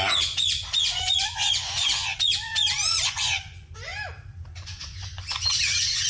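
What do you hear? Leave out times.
Indian ringneck parakeets chattering in quick, high-pitched, talk-like calls that rise and fall.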